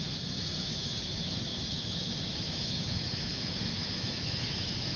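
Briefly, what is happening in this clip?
Steady, high-pitched drone of insects calling in the trees, over a low rumble.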